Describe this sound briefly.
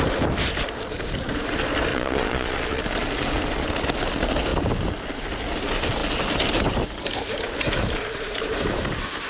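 Mountain bike ridden fast down a trail: tyres rumbling over gravel and rocks, with the bike rattling over the bumps and wind buffeting the microphone.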